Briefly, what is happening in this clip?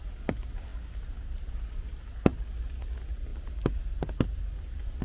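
Rain in woodland: water drops falling from the wet tree canopy, heard as about six sharp, irregular taps.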